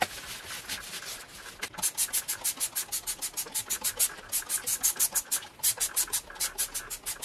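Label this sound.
scrubbing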